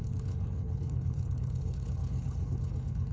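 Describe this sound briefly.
GE diesel locomotive engines running under load as the train gets moving.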